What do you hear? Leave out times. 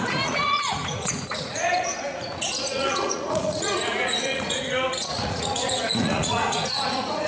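Live basketball play on a hardwood gym floor: the ball bouncing, sneakers squeaking in short rising and falling chirps, and players and spectators calling out, all echoing in the large gym.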